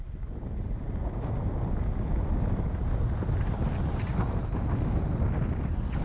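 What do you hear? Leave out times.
Wind buffeting the microphone of a camera mounted outside a moving car, over the car's tyre and road noise.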